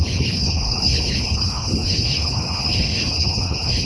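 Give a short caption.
Steady low industrial rumble and hum from the Casting Solutions plant, blamed as a noise-ordinance violation.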